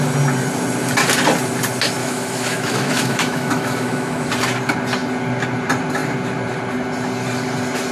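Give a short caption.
Scattered knocks and clicks of things being handled in a kitchen, over a steady low hum.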